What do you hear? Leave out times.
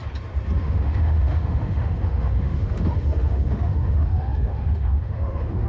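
Riding in an open-sided shuttle tram on an unpaved road: a steady low rumble of the moving vehicle and wind on the microphone, with passengers talking in the background.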